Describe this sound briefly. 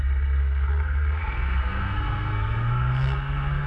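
Motorcycle engine on the move.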